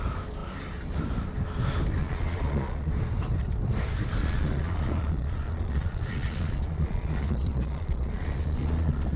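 Wind buffeting the microphone in a steady low rumble.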